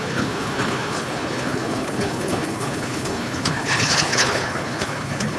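Busy street ambience: steady traffic noise with background voices, and a short cluster of sharp clicks about three and a half seconds in.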